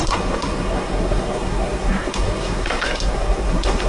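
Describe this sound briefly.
Irregular clicks from a computer keyboard and mouse, about a dozen spread out, over a steady low hum.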